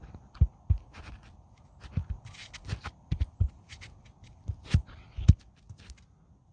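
Irregular soft thumps and clicks, about a dozen spread unevenly, over a faint rustling haze. No engine is running.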